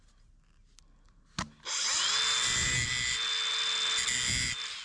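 Cordless DeWalt angle grinder clicks, spins up about one and a half seconds in and runs with a steady high whine while its disc grinds down the stripped head of a steel track screw. It winds down shortly before a second click at the end.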